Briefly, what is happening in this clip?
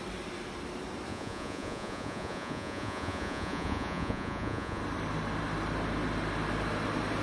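Toyota Camry 2.5 L hybrid pulling away from a stop and speeding up.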